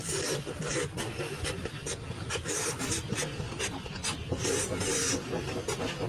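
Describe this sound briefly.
Close-up chewing of a cooked giant water bug, with many small crisp crackles in an irregular run.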